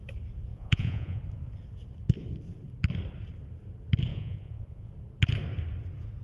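Soccer ball being kicked and controlled in a passing drill: five or six sharp strikes roughly a second apart, each followed by an echo from the large indoor hall.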